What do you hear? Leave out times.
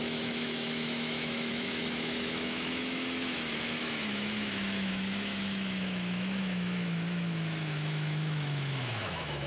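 Pro Stock pulling tractor's turbocharged diesel engine at full throttle under load. Its pitch holds steady.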